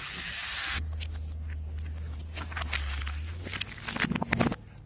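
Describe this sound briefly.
Car tyre rolling slowly over gritty asphalt and pressing on a heap of small gel balls.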